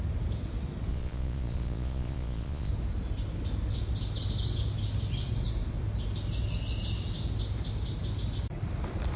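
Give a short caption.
Wild birds singing.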